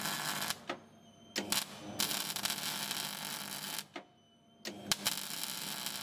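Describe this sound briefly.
MIG welder tack-welding a steel bracket onto a steel boat hull.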